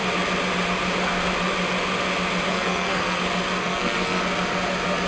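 Cooling fans of grid-tie solar inverters running steadily under load, an even whir with a constant low hum under it.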